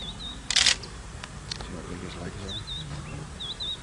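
Outdoor bush ambience: a small bird gives a short high chirp call three times over a low steady rumble, with one brief sharp noise burst a little under a second in.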